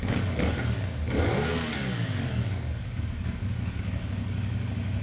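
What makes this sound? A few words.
motorcycle engine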